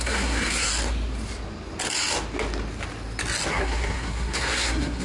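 Small steel trowel scraping and spreading white cement mortar to bed a stone flag, in several short rough scrapes.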